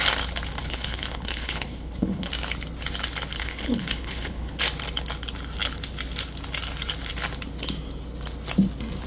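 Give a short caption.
Plastic candy wrappers of Reese's miniature peanut butter cups crinkling as gloved hands peel them open and pull them off the cups, an irregular run of small crackles and rustles.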